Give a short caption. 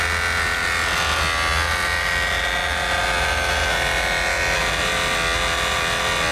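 Small electric motors of a 1:14 Huina RC excavator whining and buzzing as it works its long boom, arm and bucket, the pitch shifting as the motors change speed and load.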